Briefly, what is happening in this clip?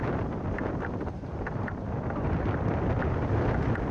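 Wind buffeting a handheld camera's microphone in loud, gusty rumbles.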